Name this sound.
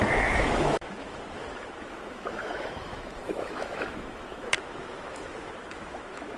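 stream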